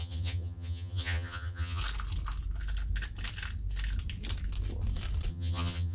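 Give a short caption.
Plastic toy packaging crinkling and crackling in quick irregular bursts as it is pulled and worked free.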